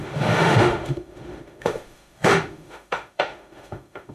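Handling sounds of a portable record player and audio gear being set up on a table: a knock as it is set down, about a second of scraping, then a sharp knock and several light clicks.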